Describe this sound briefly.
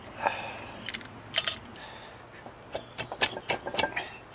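A series of metallic clinks and knocks from the cylinder head of a 1969 Triumph T150 Trident three-cylinder engine as it is rocked and lifted off by hand.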